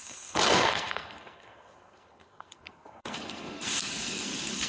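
A firecracker goes off about half a second in: one sharp, very loud bang that echoes and dies away over about a second. About three seconds in, a lit fuse sizzles and throws sparks, with one sharp crack about a second later.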